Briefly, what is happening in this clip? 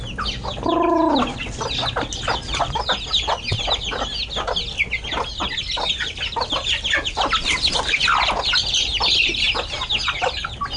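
Chicks peeping in a fast, continuous chatter while hens cluck as they forage.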